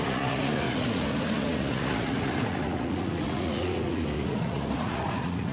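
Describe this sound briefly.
A field of dirt-track stock cars racing around an oval. Their engines run loud throughout, the pitch rising and falling again and again as cars accelerate, lift for the turns and pass.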